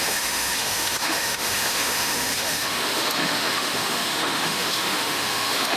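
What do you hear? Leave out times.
Oil filter production machinery running: a steady, dense mechanical din with hissing.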